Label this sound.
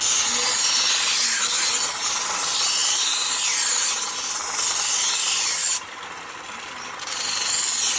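grinding wheel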